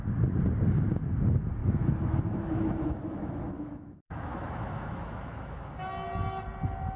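Low rumble of a passing freight train with wind on the microphone, which cuts off abruptly about four seconds in. Then an approaching BLS Re 485 electric locomotive sounds one horn blast of about a second, over wind noise.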